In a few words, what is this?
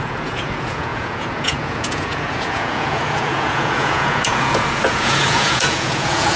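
hand tools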